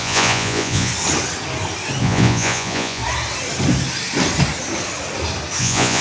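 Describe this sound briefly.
Electric short-course RC trucks racing on a carpet track: the whirr of their motors and tyres, with repeated knocks and clatters as the trucks land jumps and hit the track borders.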